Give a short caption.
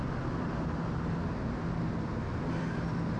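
Steady hum and rumble of an electric commuter train standing at a covered station platform, its onboard equipment running, with a faint constant high tone over it.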